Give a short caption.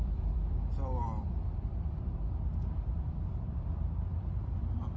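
Car cabin noise while driving.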